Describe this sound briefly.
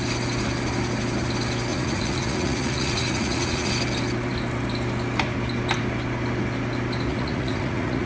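10-inch Logan metal lathe running with a steady motor hum while a lathe tool, fed by hand, cuts a register into the face of the spinning workpiece. A high cutting sound comes in two spells.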